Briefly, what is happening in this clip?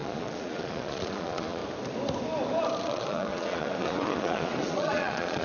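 Arena crowd chattering and shouting without pause, cut through by short, steady blasts of a referee's whistle.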